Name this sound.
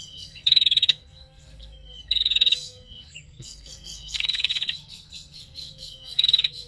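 prinia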